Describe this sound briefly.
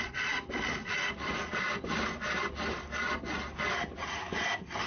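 Hand saw cutting a row of relief kerfs across a wooden axe-handle blank clamped in a bench vise, to rough out the handle's curve.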